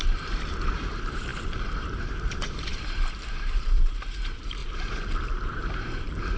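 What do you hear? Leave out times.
Wind buffeting the microphone, with water rushing and splashing around a stand-up paddleboard as it rides a wave.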